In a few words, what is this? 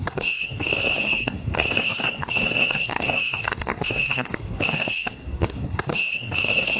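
firework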